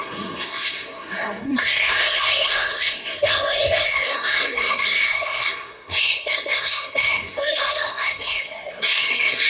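A group of young children's voices chanting together in unison, starting about one and a half seconds in, in short rhythmic high-pitched phrases.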